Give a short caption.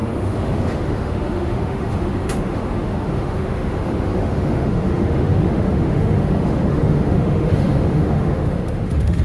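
Boeing 787-8 cabin rumble of engines and airflow on final approach, slowly growing louder.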